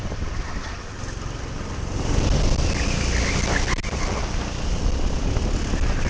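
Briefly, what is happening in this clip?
Go-kart engine running at race pace, heard from an onboard camera on the kart, with wind noise buffeting the microphone.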